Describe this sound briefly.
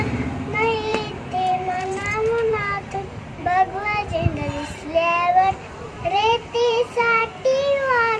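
A young girl singing alone without accompaniment, her voice wavering up and down in a tune.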